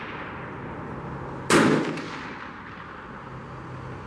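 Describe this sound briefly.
.270 Winchester rifle firing cast lead bullet loads.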